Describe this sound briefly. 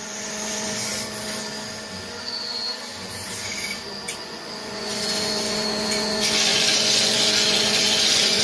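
Electric wood lathe running with a steady motor hum while a hand turning tool cuts into a large spinning wooden blank, giving a continuous hiss and scrape from the wood.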